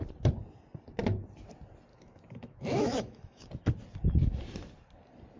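Fabric rear panel of a Softopper soft truck-bed topper being pulled shut and zipped. A zipper run about two and a half seconds in is the loudest sound, among rustling fabric and several sharp knocks.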